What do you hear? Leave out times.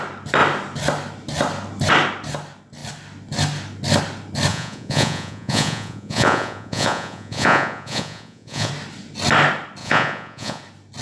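Kitchen knife slicing an onion on a wooden cutting board.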